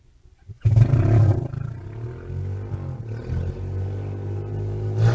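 Mini bike's small engine running and revving, its pitch rising and falling; it starts suddenly about half a second in and grows louder near the end as it comes closer.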